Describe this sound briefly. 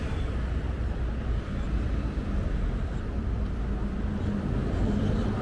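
City street traffic noise played backwards: a steady low rumble of vehicles on the road.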